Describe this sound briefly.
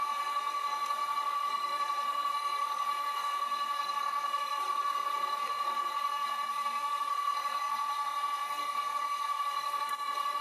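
Lathe motor driven by an old Allen-Bradley VFD, giving a loud, steady high-pitched whine of one strong tone with several higher ones above it: the drive's electrical noise coming through the motor while the lathe turns the workpiece for drilling.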